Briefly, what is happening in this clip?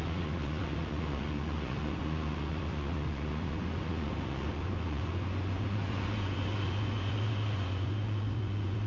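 Bombardier Q400 turboprop heard from inside the passenger cabin: the steady low drone of its six-bladed propellers over rushing air noise.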